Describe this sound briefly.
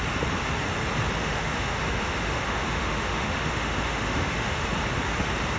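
Car driving at highway speed heard from inside the cabin: a steady, even rumble of tyre and road noise with hiss over it.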